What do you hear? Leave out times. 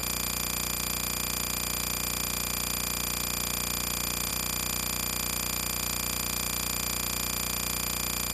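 Loud, unchanging mechanical noise, a steady drone made of many fixed tones over a fast, even rhythm, with no rise or fall.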